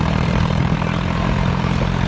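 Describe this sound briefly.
Tractor engine running steadily while driving along a dirt track, heard up close from on board.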